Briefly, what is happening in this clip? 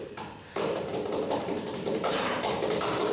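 Percussive thuds and taps: a sharp knock.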